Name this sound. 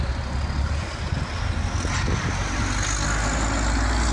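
truck engine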